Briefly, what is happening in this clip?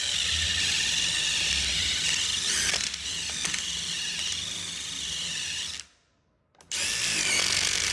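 Cordless drill boring out stripped screw holes in a wooden door jamb to enlarge them for wall anchors.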